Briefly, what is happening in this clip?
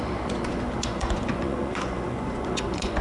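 Typing on a computer keyboard: faint, irregular key clicks in short runs with pauses between.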